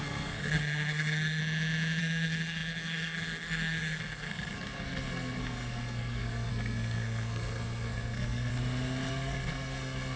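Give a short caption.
Motorcycle engine running steadily at road speed, with wind rushing over the microphone.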